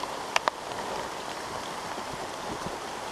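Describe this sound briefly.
Steady hiss of rain falling on the forest foliage.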